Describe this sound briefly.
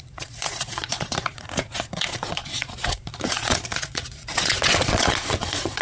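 Thin paper instruction leaflet being unfolded and handled: scattered rustles and crinkles.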